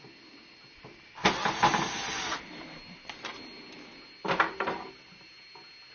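Cordless drill/driver driving a screw into a brass hinge on a wooden board: one run of about a second, then a shorter burst near the end, with a few small clicks between.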